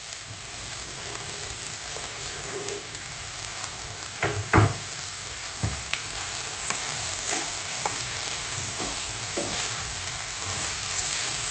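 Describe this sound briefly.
Diced beef and onions sizzling in oil and butter in a frying pan, with a steady hiss.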